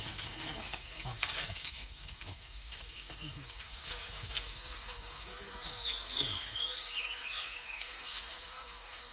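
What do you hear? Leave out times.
Steady high-pitched drone of a rainforest insect chorus.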